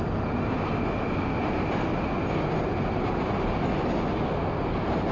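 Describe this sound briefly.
Moscow Metro train running along a station platform.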